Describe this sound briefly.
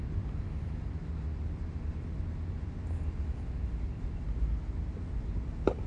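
Outdoor ambience at a cricket ground.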